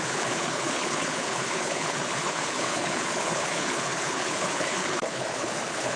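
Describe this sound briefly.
Rocky forest stream rushing steadily over stones in small cascades, a continuous even wash of water.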